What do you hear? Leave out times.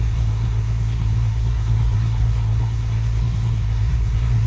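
A 2016 Yamaha R6's inline-four engine on its stock exhaust, cold-started.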